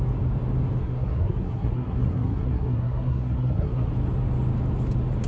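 Steady road and engine noise inside a moving car's cabin: a constant low drone under an even rush of tyre and wind noise.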